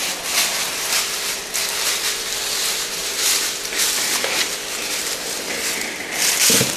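Clear plastic bag crinkling and rustling as it is handled, in irregular crackles with the loudest about six and a half seconds in, over a faint steady hum.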